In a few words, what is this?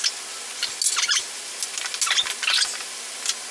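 drill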